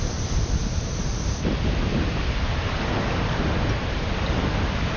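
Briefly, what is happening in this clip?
Wind buffeting the microphone over rushing water.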